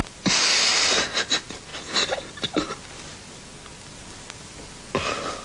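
A person breathing heavily: a loud exhale about half a second in, a few small clicks and rustles over the next two seconds, then another breath near the end.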